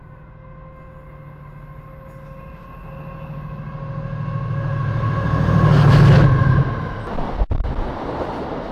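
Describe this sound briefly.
Colas Class 70 diesel locomotive approaching and passing close beneath.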